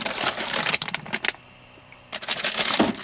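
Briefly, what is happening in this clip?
Gear being handled.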